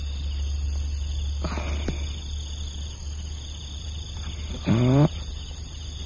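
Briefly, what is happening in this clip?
Steady high-pitched trilling of night insects.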